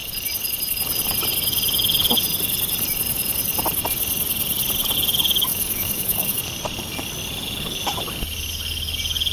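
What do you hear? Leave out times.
Night insects chirping in a steady repeating rhythm.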